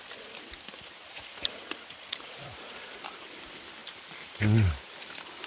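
Light rain on leaves: a soft steady hiss with occasional sharp drip ticks. About four and a half seconds in, a person gives a short hummed 'mm'.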